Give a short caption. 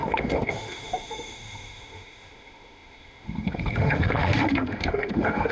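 A scuba diver breathing through a regulator underwater.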